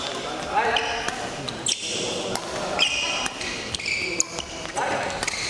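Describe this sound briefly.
Doubles badminton rally: rackets strike the shuttlecock with sharp cracks, and court shoes squeak in short, high-pitched chirps on the hall floor as the players lunge and turn.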